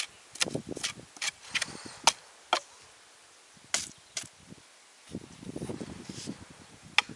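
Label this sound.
knocks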